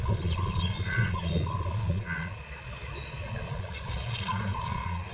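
Bush ambience: short bird calls repeating every half second or so over a steady low rumble.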